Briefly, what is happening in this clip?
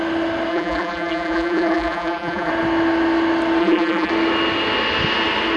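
Boeing 777-200ER's jet engines running at taxi power as the airliner turns, a steady hum with a held whine.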